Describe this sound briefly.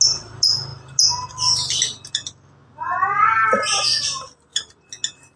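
Lovebirds chirping and screeching in short, sharp, high-pitched bursts.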